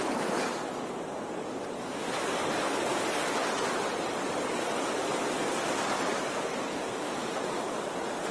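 Ocean surf washing in, a hiss that swells and ebbs about every three seconds, then fades out near the end.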